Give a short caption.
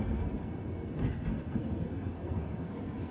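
Steady road and engine noise of a moving car heard from inside.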